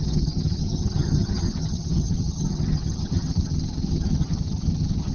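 Steady, high-pitched buzzing of an insect chorus, unbroken throughout, with a low rumble underneath.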